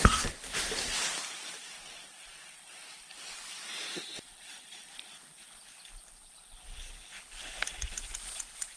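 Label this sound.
fish splashing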